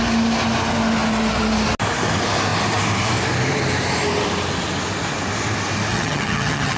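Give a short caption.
Heavy trucks and cars passing on a highway, with engine and tyre noise throughout.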